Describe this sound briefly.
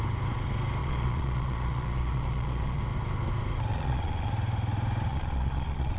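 Motorcycle engine running steadily while riding.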